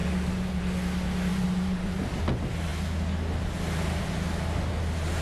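Mercury outboard engines of a motor yacht running steadily underway, a low even drone over the rush of water past the hull and wind noise. About two and a half seconds in there is a short knock and the engine tone briefly dips.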